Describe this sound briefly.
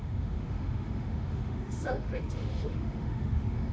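Steady low rumble of a car's engine and tyres heard from inside the cabin while driving.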